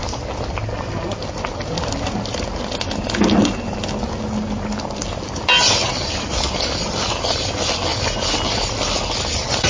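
Metal ladle stirring a pan of boiling jaggery payasam with jackfruit, over steady bubbling, with one sharp knock about five and a half seconds in. The bubbling grows busier near the end.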